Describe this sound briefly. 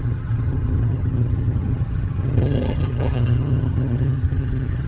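ATV engines idling and running steadily.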